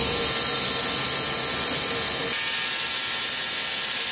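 3Doodler 3D pen running as it extrudes plastic filament: a steady mechanical whirr of its feed motor and gears. A faint steady hum within it drops out about halfway through.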